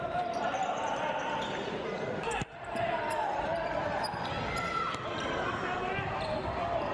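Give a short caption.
Indoor futsal play: the ball being kicked and players' shoes squeaking on the wooden court, with players' shouts and crowd voices echoing in the hall.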